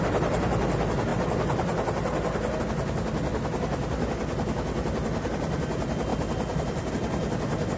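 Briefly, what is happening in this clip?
Bell UH-1 Huey helicopter's turbine engine and main rotor running at full power during takeoff, heard from inside the cabin as a steady loud din.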